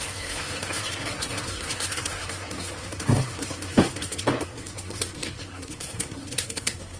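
An egg frying in hot oil in a frying pan. The sizzling starts abruptly and runs on with a steady hiss, dotted with small crackles of spattering oil. A few dull knocks come near the middle.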